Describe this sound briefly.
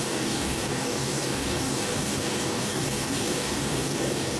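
Blended spice paste with salam and lime leaves sizzling steadily in oil in a nonstick saucepan while it is stirred with a wooden spatula, with a couple of light knocks of the spatula against the pan.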